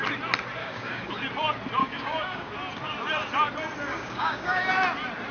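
Players and coaches shouting and calling out across an outdoor football practice field, overlapping voices with no clear words, and a sharp click a little under half a second in.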